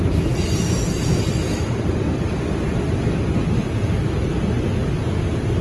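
Inside a moving R142 subway car: steady low rumble of the wheels and running gear on the track. Faint high-pitched squeal from the wheels fades out about two seconds in.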